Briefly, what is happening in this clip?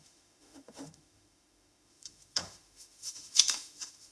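Gloved hands working inside an old mini CRT television's chassis: irregular rustling, clicks and knocks of wires, plastic and metal parts being pulled and handled.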